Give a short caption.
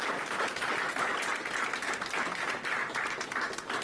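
Audience applauding.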